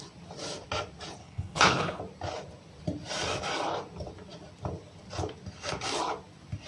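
Irregular rasping and rustling strokes from hands working with food and packaging on a kitchen counter, each lasting a fraction of a second.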